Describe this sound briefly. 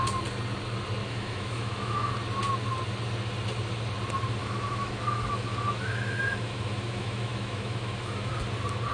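A steady low hum, with faint, irregular high chirping tones over it and a few sharp clicks.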